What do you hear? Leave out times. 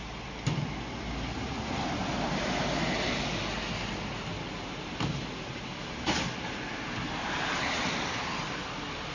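Garbage truck running.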